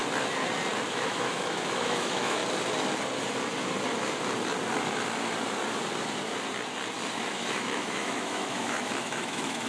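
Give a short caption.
Several 125cc mini sprint car engines and an ATV engine running at once at low speed, a loud steady mixed engine drone with no single car standing out.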